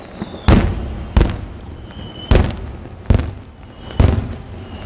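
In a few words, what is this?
fireworks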